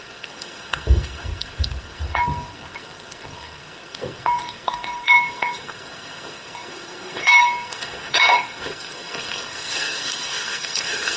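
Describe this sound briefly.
A few ringing clinks of glass and ceramic.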